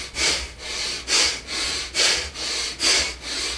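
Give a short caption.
Rapid, forceful rhythmic breathing in dynamic breathwork.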